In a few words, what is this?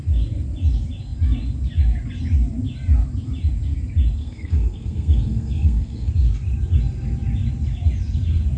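bird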